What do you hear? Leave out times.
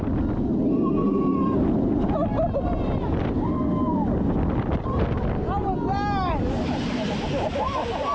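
B&M Dive Coaster train dropping and running through its course, with a loud, steady rush of wind on the microphone and the train's rumble on the track.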